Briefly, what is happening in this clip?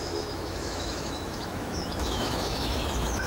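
Outdoor riverside ambience of small birds chirping over a low steady rumble.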